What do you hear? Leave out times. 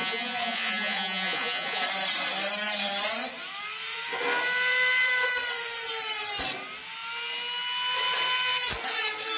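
Small handheld rotary tool cutting through a plastic lawnmower hood: a high whine that sags and rises in pitch as the bit bogs in the plastic. Several times it lets off, winds down and spins back up.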